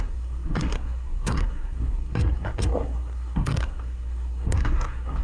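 A basketball bouncing on the floor: about eight sharp thuds at uneven intervals of roughly half a second to a second, over a steady low electrical hum.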